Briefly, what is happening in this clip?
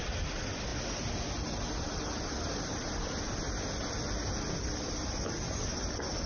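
Outdoor ambience: a steady high insect drone from the trees over a low hiss, with a few low rumbles in the first moment.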